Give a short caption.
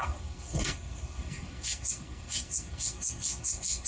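Two knocks.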